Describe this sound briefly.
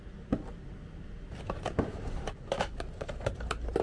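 Pyramid-shaped paperboard box being set down and opened by hand.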